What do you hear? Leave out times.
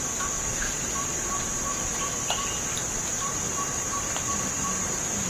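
Insects droning.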